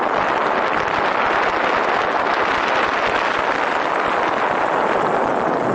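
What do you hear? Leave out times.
Steady, loud rushing noise of wind on the microphone during a fast downhill ride, unbroken throughout.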